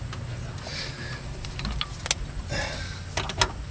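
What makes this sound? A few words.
drill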